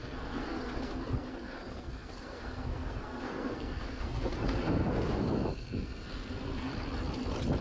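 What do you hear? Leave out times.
Canyon Spectral full-suspension mountain bike riding fast down a dirt trail: tyres rolling over packed dirt and leaves, with the bike clattering and knocking over bumps throughout.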